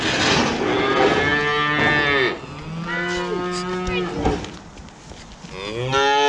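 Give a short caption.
Young calves mooing: three drawn-out calls that rise and fall in pitch.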